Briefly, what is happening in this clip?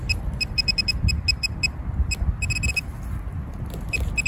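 Metal-detecting pinpointer beeping over a target.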